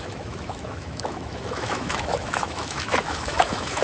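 A dog wading through shallow river water, its legs splashing with each stride, irregular and quickening in the second half, with one louder splash about three and a half seconds in as it reaches the rocky edge.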